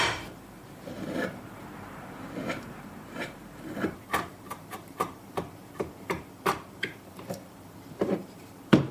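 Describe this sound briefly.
Hand work on a wooden Japanese plane block (kanna dai).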